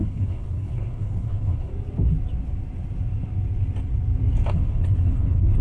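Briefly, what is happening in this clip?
Moving passenger train heard from inside the carriage: a steady low rumble with a few sharp knocks.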